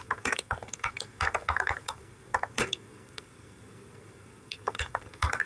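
Typing on a computer keyboard: quick runs of key clicks, a pause of about two seconds in the middle, then a last short run near the end.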